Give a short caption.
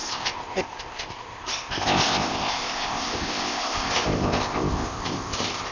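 Peterbilt 320 natural-gas garbage truck with an Amrep automated side-loader body, engine running as it pulls up to a curbside cart. Repeated clunks and knocks come from the truck and its arm.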